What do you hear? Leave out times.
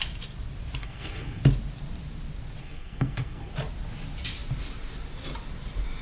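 Irregular small clicks and taps of plastic and metal parts of a Nokia N91 phone as it is taken apart by hand.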